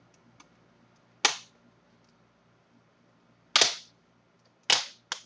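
Plastic snap-in clips of a Samsung NP550P5CL laptop's screen bezel popping loose as the bezel is pried off by hand. Four sharp snaps: one about one and a half seconds in, one near four seconds, and two close together near the end.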